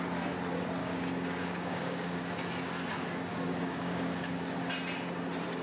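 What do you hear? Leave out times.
Metal spatula scraping and knocking against a large iron kadai of fried fish pieces, several times. Behind it is a steady loud roar with a low hum.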